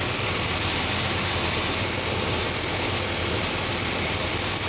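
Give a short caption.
Belt sanding machine for last making running, its coarse 24-grit, 3-inch sanding belt grinding a wooden shoe last held against the drum: a steady motor whir under a rasping hiss that swells and fades as the wood is pressed on and eased off.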